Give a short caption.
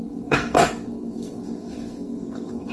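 Handling knocks and clicks.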